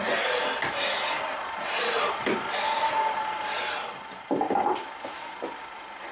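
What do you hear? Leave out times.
A file scraping in repeated strokes across the wooden body of a coffin smoother, trimming the seat of its steel toe for a better fit.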